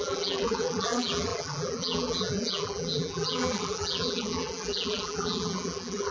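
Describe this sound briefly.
A swarm of honey bees buzzing at a hive entrance: a steady, many-voiced hum of wingbeats.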